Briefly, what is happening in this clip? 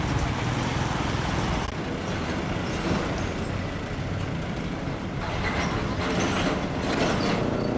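Heavy diesel trucks passing close by.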